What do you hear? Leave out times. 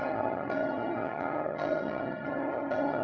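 The full peal (plenum) of a church's tower bells, most of them cast by Johann Hahn of Landshut, with the largest tuned to A-flat.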